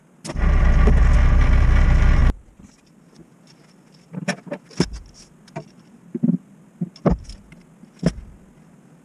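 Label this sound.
power tool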